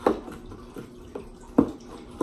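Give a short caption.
Toddler sucking on an ice pop.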